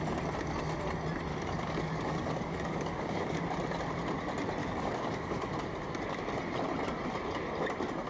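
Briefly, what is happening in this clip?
15-inch-gauge live steam locomotive pulling a train away.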